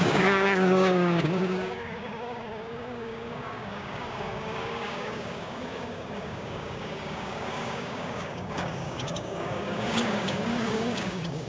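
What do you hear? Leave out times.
Hyundai i20 Coupe WRC rally cars on loose gravel, their turbocharged engines revving hard and climbing and dropping in pitch through gear changes, over a steady hiss of tyres and flying gravel, in several passes one after another.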